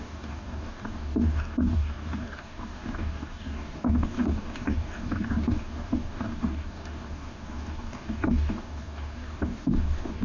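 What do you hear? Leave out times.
Kayak paddling.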